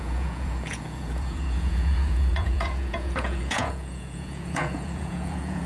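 Low rumbling rush of a wood fire drawing hard in a steam boiler's firebox under strong blower-ring draft. Over it come several sharp metallic clanks as the steel firebox door is swung shut and latched, the loudest a little past the middle.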